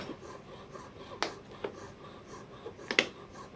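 A few sharp clicks and light taps at uneven intervals, the loudest a close pair near the end.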